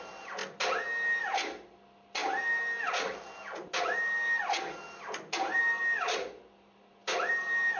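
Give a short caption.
Gantry carriage of an ELS 620 pack-coding unit shuttling its print head across the packs. Each move has a motor whine that ramps up in pitch, holds, and ramps down.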